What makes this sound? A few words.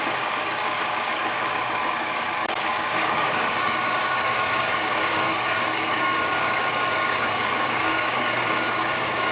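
lathe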